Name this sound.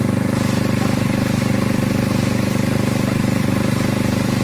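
motor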